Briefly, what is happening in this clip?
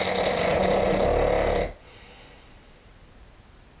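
A man snoring loudly.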